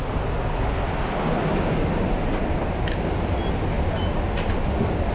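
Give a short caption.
Steady low rumbling din of a busy restaurant kitchen line working at a wood-fired hearth. A few sharp metallic clinks of pans and utensils are heard during it.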